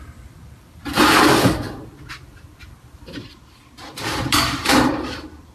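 Galvanized sheet-metal duct being dragged and turned on a concrete floor: two scraping slides of about a second each, one near the start and one past the middle, with a few light taps between them.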